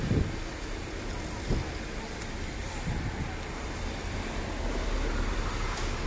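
City street traffic: cars and vans running by, with wind rumbling on the microphone. A vehicle passes a little louder about four and a half seconds in.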